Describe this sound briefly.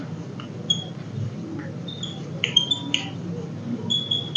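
Chalk writing on a blackboard: short, high-pitched chalk squeaks and scratches, over and over as the letters are formed.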